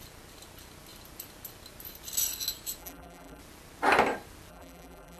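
Nesting metal screwdrivers being taken apart by hand: faint clicks, then a cluster of light metallic clinks with a brief ring about two and a half seconds in. A short, duller noise follows a little after halfway.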